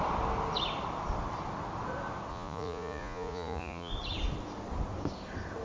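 Birds chirping outdoors, with short high calls and sweeps scattered through, and a low two-note hoot repeating about every three seconds over a faint low rumble. A single sharp click sounds near the end.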